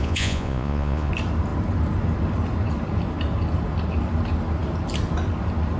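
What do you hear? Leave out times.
Close-miked mukbang eating sounds: chewing with scattered wet mouth smacks and clicks.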